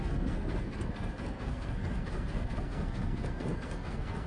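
Fishing boat's engine running steadily at low revs.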